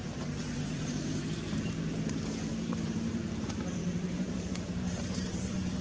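A motor engine running steadily nearby, its low hum shifting slightly in pitch, over a constant background noise.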